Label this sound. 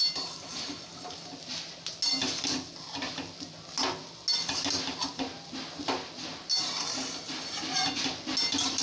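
spatula in wok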